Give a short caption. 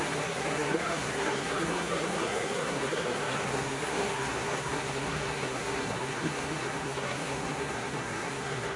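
Kubota M6040SU tractor's diesel engine running steadily under load while pushing mud through a flooded field, with a steady whine over the engine note.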